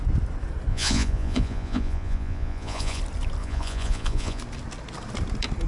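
Wind rumbling on the microphone and water against a kayak, with a few sharp clicks and splashes about a second in, around three seconds and just before the end.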